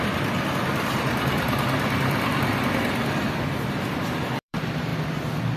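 Steady road traffic noise with a low engine hum from passing and running vehicles. It cuts out for an instant about four and a half seconds in.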